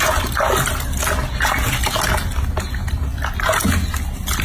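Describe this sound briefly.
Soapy water sloshing and splashing in a ceramic washbasin as hands scrub a baby monkey.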